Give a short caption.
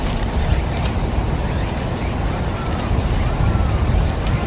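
Outdoor ambience: wind buffeting the microphone with a low rumble, under a steady high hiss.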